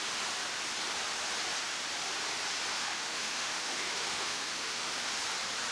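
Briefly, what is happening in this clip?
A steady, even rushing hiss of indoor background noise, with no distinct events.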